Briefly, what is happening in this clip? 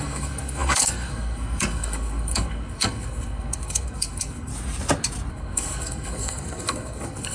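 Scattered clicks and light taps of pliers and fingers working the radiator drain petcock as it is tightened, with a few sharper clicks among them, over a steady low hum.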